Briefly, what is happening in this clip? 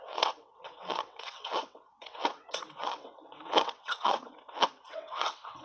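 Crushed ice coated in matcha powder crunching loudly as it is chewed in big mouthfuls, close to the microphone.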